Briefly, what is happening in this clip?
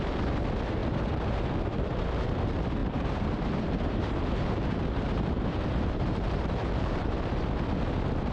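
Steady wind rush on the microphone of a moving motorcycle, with engine and road noise beneath it.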